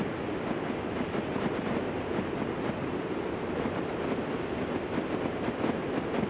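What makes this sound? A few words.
animal calls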